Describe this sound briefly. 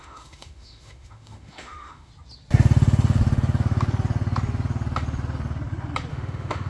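Chickens clucking softly in short, scattered calls.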